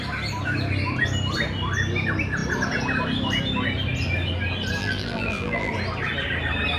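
Many white-rumped shamas (murai batu) singing at once in a contest hall: a dense, unbroken mix of quick whistled sweeps, chirps and harsh rasping calls. A steady low hum sits underneath.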